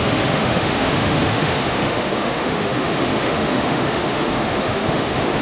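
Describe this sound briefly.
Tall waterfall pouring onto boulders in its plunge pool: a steady, even rush of falling water.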